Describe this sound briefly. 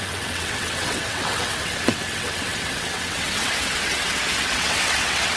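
Steady splashing and pattering of water in a concrete tank crowded with hybrid magur catfish churning at the surface, with water spraying in from inlet pipes.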